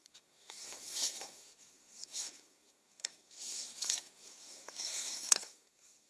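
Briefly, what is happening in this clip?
Scattered rustling and handling noise as paper pages are held, moved and turned.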